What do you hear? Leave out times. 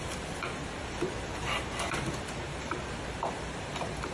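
Narrow chisel paring out a small recess in a hardwood board: a scatter of sharp, irregular clicks and ticks as the blade bites and pries out wood fibres.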